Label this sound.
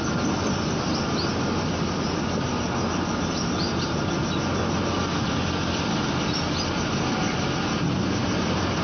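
ambient noise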